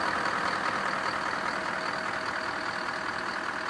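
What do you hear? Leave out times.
Scania R500 truck's V8 diesel engine idling steadily.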